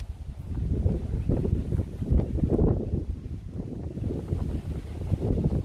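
Wind buffeting the microphone: a gusty low rumble that rises and falls unevenly.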